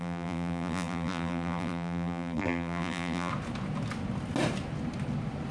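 Two sharp knocks of things handled on a kitchen counter, about two seconds apart, the second louder, with a few faint taps over a steady low hum.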